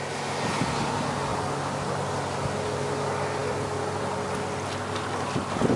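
Outboard motor of a Key West 176 Sportsman center-console boat running steadily at planing speed, holding an even pitch. Near the end the engine tone drops away and wind buffets the microphone.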